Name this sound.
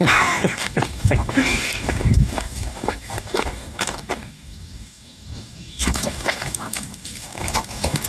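dog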